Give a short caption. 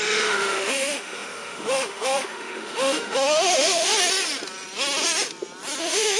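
Traxxas T-Maxx nitro RC truck's modified 3.3 two-stroke glow engine with a drilled-out resonator pipe, revving hard up and down over and over as the truck is driven.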